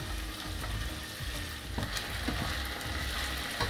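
Diced potatoes and onions sizzling as they fry in a non-stick saucepan, a steady hiss. A few light knocks and scrapes come as the potatoes are tipped in and stirred with a plastic spatula.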